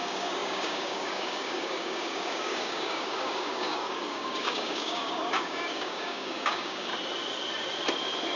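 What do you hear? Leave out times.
Street tram rolling slowly through a curve.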